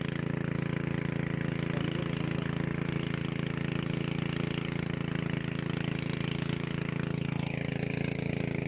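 Engine of a water pump draining a pond, running at a steady speed.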